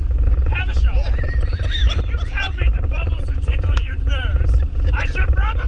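Air-cooled Volkswagen Beetle flat-four engine running as the car is driven, heard from inside the cabin as a steady low rumble. Two men laugh loudly over it from about half a second in.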